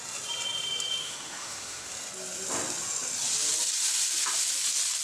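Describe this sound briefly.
Thickly cut onion wedges sizzling as they fry in a little oil in a kadai, stirred with a metal spoon that clicks and scrapes against the pan.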